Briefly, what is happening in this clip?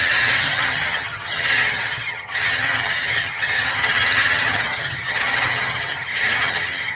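Electric hand blender with a whisk attachment whipping a thick butter-and-oil mixture in a plastic bowl.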